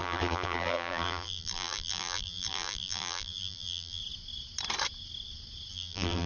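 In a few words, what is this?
rooster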